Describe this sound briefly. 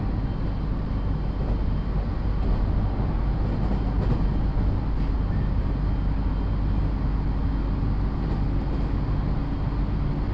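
JR East 701 series electric train heard from inside the car while running: a steady rumble of wheels and motors.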